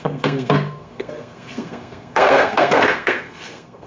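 A metal baking sheet knocked several times against the rim of a glass mixing bowl to shake toasted flour off it, each knock ringing briefly. A louder rattling clatter of the sheet comes about two and a half seconds in.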